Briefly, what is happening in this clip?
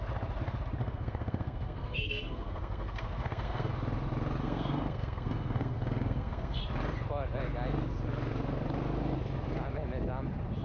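Royal Enfield motorcycle engine running with a steady low pulse while riding slowly in traffic.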